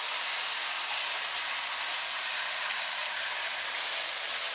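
Chili-and-ketchup sauce sizzling steadily in hot oil in a black iron wok, stirred slowly with a wooden spoon.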